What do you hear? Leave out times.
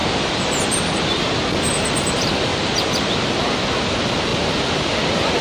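Waterfall: a loud, steady rush of falling water, with faint high bird chirps now and then.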